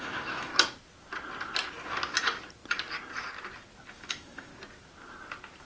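Small clicks, scrapes and rattles of metal hardware being fitted into an aluminum miter gauge fence's T-slot: a clip's nut slid along the slot and a plastic knob handled, with the wooden sacrificial fence shifted against it. One sharp click about half a second in is the loudest.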